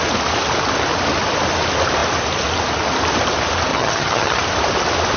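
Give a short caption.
Mountain stream running: a steady, even rush of flowing water with no breaks.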